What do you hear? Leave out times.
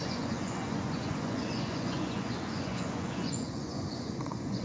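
Steady low outdoor background rumble, with a faint steady high hum and scattered faint bird chirps.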